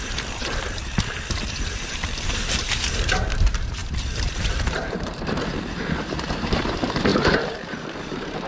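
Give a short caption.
Mountain bike riding down a rough dirt trail: tyres on the ground and the bike's chain and frame rattling over bumps, with wind buffeting the camera microphone.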